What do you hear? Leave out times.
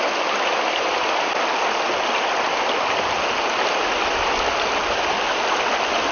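Shallow mountain creek rushing steadily over a rocky riffle.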